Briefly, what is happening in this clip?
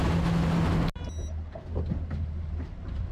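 Boat running at speed on twin Mercury Verado V8 outboards: a steady engine drone under loud wind and spray rush.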